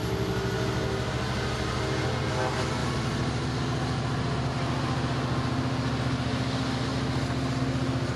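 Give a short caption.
EMD F59PHI diesel locomotive running as its push-pull commuter train pulls away.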